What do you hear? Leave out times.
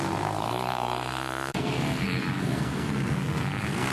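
Several pit bike engines revving hard, overlapping, their pitch climbing and dropping again and again through gear changes as the bikes accelerate and go past.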